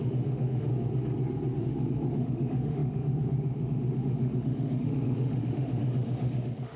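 Truck engine running at a steady speed on a test drive of a freshly installed transmission: an even, low drone that cuts off suddenly near the end.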